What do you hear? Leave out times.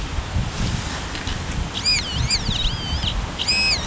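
Handheld pinpointer sounding its tone as it is pushed into a dug hole onto a buried metal target: a tone that wavers up and down in pitch.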